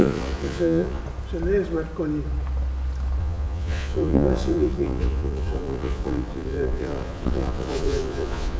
tallinn, inside linnahall, on stage with the architect.
Tallinn, Estonia